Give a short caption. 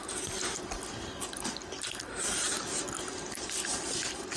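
A person chewing and biting food close to the microphone, with many short sharp crunchy clicks scattered throughout, over a steady low hum.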